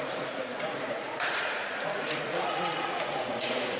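Ice hockey arena sound during live play: the rink's steady background with faint, indistinct voices, and a single sharp click about one and a half seconds in.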